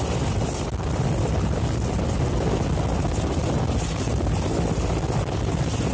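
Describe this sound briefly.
Mil Mi-8 helicopter's twin turboshaft engines and spinning main and tail rotors running loud and steady on the ground, ready for take-off.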